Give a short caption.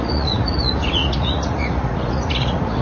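Small birds chirping in short, quick notes with a few brief gliding calls, over a steady low rumble.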